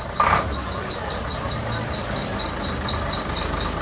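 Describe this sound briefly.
Bristol LH bus's diesel engine idling with a steady low rumble and a fast, even clatter.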